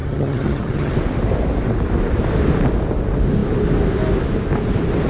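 Strong storm wind buffeting the phone's microphone: a steady, heavy low rushing.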